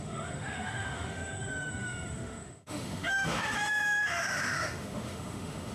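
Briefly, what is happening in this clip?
A rooster crowing.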